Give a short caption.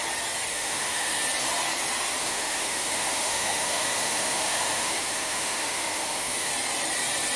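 Dyson Airwrap hair styler running, a steady rush of blown air.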